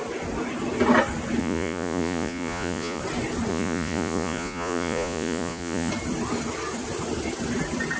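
Steady hiss with a low hum from food cooking in a pan on a gas stove, with a short louder clatter about half a second in.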